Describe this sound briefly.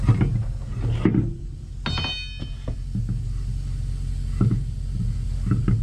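A steady low engine hum runs throughout.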